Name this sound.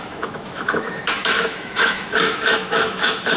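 lathe cover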